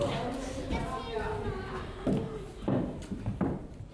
lindlar, bergisches freilichtmuseum, skittle alley
an old handmade skittle alley in a historical farm yard building.
soundmap nrw - social ambiences and topographic field recordings